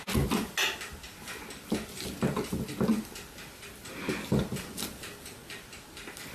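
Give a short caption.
Kitchen knife chopping a block of butter into cubes on a wooden cutting board: irregular knocks as the blade goes through and taps the board.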